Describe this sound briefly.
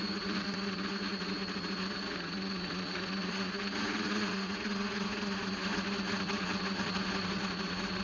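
Electric motors and propellers of an RC multirotor running steadily, heard through its onboard camera's microphone: an even hum with a thin high whine above it.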